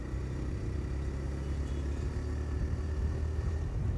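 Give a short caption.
TVS Raider 125's single-cylinder engine running as the motorcycle accelerates to about 60 km/h, with wind rushing over the microphone.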